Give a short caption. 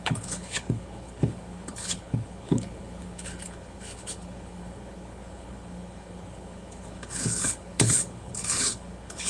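Metal disher scraping cake batter off the sides of a stainless steel mixing bowl, in runs of short scrapes with pauses between.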